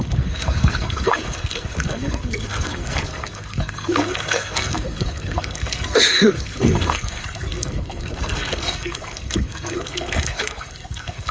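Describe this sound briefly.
Water trickling and splashing lightly around a raft floating on plastic drums.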